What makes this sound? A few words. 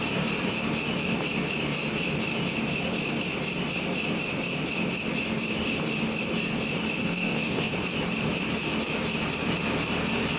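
insect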